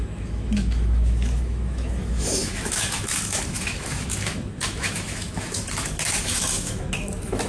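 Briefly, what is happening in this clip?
Close-up eating sounds: crisp crackers bitten and chewed with a dry crackling crunch, with small clinks of spoons and dishes.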